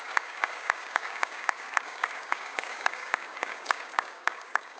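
Audience applauding, with one person's close, sharp claps standing out at about three to four a second. The applause fades near the end.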